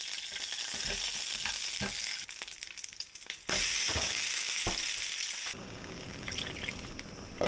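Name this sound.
frying pan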